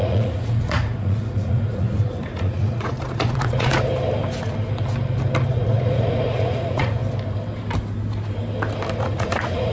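Tarot cards being handled, pulled from the deck and laid down: scattered sharp snaps and taps about a second apart, over a steady low hum.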